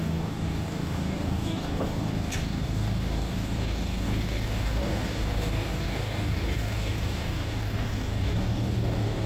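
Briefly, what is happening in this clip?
Street traffic: vehicle engines running close by as a steady low rumble.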